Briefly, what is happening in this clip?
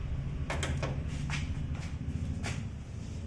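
Irregular clicks and knocks of hard plastic and metal, a dozen or so in loose groups, as the panels and screws of a Canon iR2525 photocopier are worked with a screwdriver. A steady low hum lies underneath.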